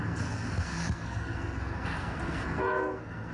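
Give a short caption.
Norfolk Southern diesel freight locomotives rumbling steadily past.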